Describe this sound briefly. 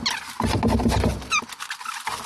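Fast-forwarded sound of drywall being handled and hung.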